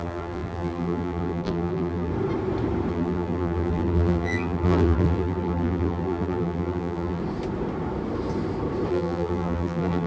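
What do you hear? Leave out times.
Interior running noise of a Toei 6300-series early car.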